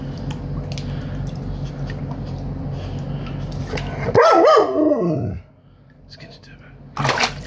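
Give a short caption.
A dog splashing and pawing in a tub of water, trying to reach a toy sunk on the bottom.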